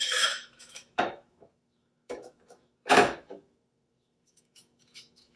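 Bar tools handled on a counter: a few separate knocks and clatters, the loudest about two and a half seconds in, as a metal cocktail strainer and shaker are set down. Near the end, faint squeaky ticks as a bourbon bottle's stopper is twisted open.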